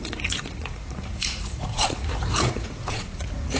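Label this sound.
chewing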